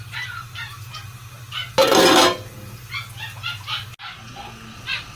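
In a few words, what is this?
poultry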